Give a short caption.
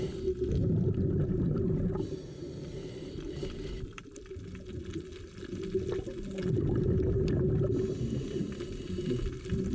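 Muffled underwater noise picked up by a camera in its waterproof housing.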